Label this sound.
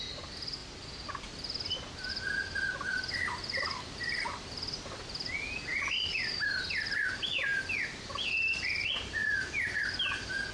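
birds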